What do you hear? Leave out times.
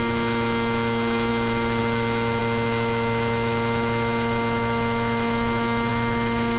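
Steady electrical buzz of unchanging pitch over a constant hiss, the interference hum typical of audio carried on an FPV video link.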